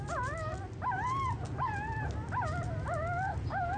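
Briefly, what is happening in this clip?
Newborn puppies whimpering and squeaking as they suckle from their mother.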